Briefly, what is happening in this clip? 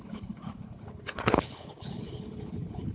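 Wind buffeting a phone's microphone: an uneven, gusting low rumble that swells and dips throughout.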